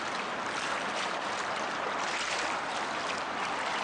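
Steady rushing of shallow river water around a wading man's legs, with a brief louder splashing swell about two seconds in.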